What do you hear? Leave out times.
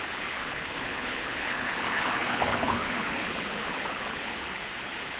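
Water pouring over a small two-step river weir: a steady rushing splash.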